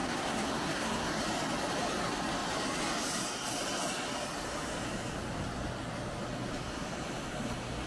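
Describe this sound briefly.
Steady roar of a fast-flowing mountain river rushing past the bridge piers.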